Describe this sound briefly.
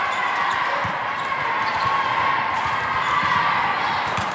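Echoing din of a large sports hall full of volleyball play: many voices chattering and calling, with scattered irregular thumps of volleyballs being hit and bouncing on the court floor.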